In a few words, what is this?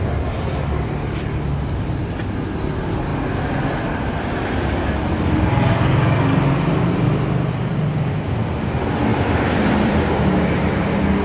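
vehicle engine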